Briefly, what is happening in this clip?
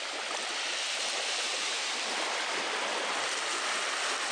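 Sea waves washing onto the beach.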